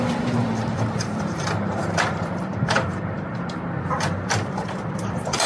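Hand tools clinking and knocking against metal engine parts of a Mercedes M156 V8. There are a handful of sharp clicks, the loudest near the end, over a steady low hum.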